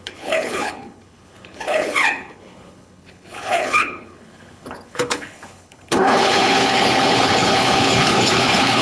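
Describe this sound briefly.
About six hand deburring strokes rasping on a steel tube part.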